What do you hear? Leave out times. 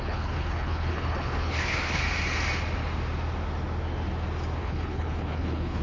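Car driving through city traffic: a steady low road rumble.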